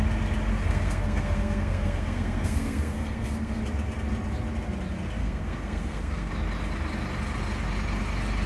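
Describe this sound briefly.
Scania N270UD Omnidekka double-decker bus heard from the upper deck on the move.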